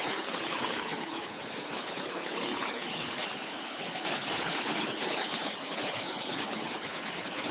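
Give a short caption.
Go-kart engines running around an indoor kart track, a steady din that carries on without a break.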